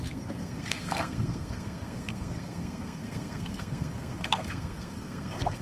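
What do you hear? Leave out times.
Shallow muddy water sloshing and splashing as someone wades and groped through it by hand: several short, separate splashes over a steady low rumble.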